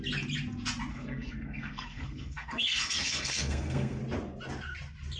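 Small cage birds chirping in short, high calls, with a louder burst of chirps about two and a half seconds in.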